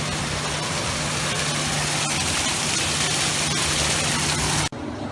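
Steady rushing and splashing of water falling over rocks into a pool, with a low steady hum underneath. It cuts off abruptly about four and a half seconds in, leaving a quieter faint hum.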